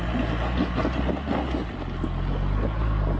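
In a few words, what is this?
vehicle engine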